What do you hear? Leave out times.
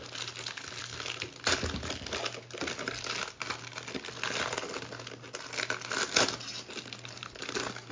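Clear plastic wrapper of a trading card pack being torn open and crinkled by hand.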